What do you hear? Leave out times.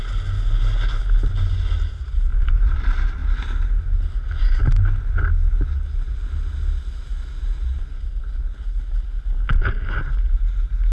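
Wind buffeting an action camera's microphone on a selfie pole during a snowboard run downhill, over the hiss of the board sliding on snow.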